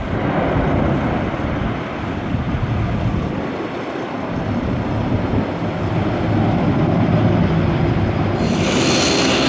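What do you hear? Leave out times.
Bombardier Q400 turboprops running: the engine and propeller sound of a distant aircraft on the runway.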